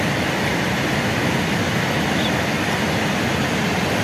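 Steady rush of flowing water, an even noise that does not change.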